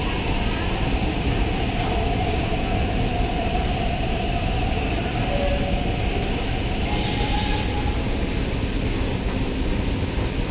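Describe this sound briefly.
Steady rumble and hum inside a standing MTR East Rail Line R-Train car.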